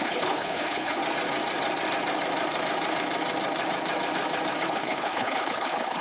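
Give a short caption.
Milling machine running.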